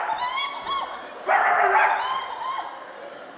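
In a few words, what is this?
human voice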